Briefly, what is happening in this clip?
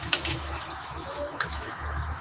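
A metal spoon stirring a thick fish curry in a metal pot: soft wet slopping and squelching, with a few sharp clinks of the spoon against the pot.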